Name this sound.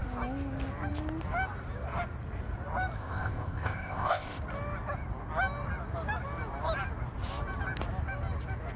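goose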